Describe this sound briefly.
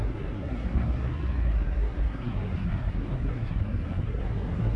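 Steady low rumble of motor traffic, with a vehicle engine running close by.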